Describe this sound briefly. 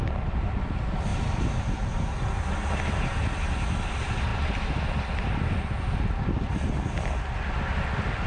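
Wind buffeting the microphone of a camera on a road bike riding in a racing pack at about 25 mph: a steady, loud, low rumble.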